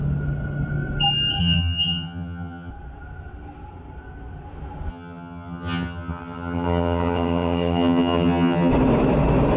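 Elevator chime sounds twice, then the doors open onto the platform and the steady rumble of a Toronto subway train swells up and holds.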